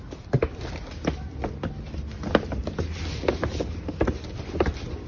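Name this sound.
footsteps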